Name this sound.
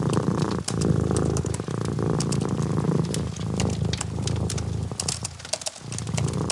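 cat purr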